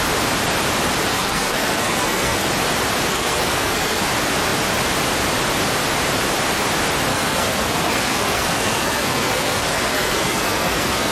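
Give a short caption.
Loud, steady hiss of static from an analog FPV video receiver in a Fat Shark Dominator2 headset with no signal: the link from the plane's video transmitter is lost, so only receiver noise is recorded.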